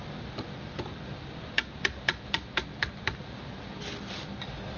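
A wire whisk knocked sharply seven times, about four a second, against the rim of a plastic basin of fried-chicken batter. A steady low hum runs underneath.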